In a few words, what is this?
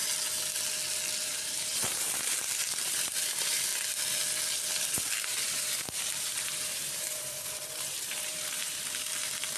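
frying shrimp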